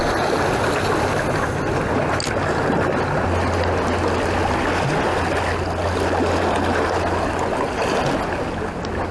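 Sea water sloshing and lapping against the concrete blocks of a breakwater. A single sharp click about two and a half seconds in, and a low steady hum joins about three and a half seconds in.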